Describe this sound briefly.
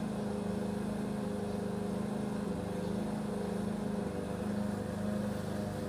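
A neighbour's lawn mower engine running steadily, a constant low drone with no let-up.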